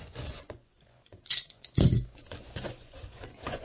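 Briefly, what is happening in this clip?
Cardboard shipping box being handled and opened.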